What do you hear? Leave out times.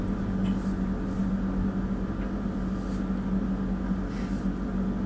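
A scalp being shaved close to the skin: a few faint, brief scraping strokes over a steady low hum.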